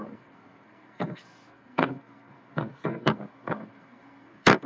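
Laptop keyboard keys tapped one at a time while an address is typed: about eight separate sharp clacks at an uneven pace, the loudest near the end.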